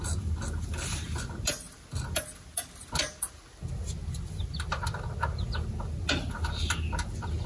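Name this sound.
ratchet wrench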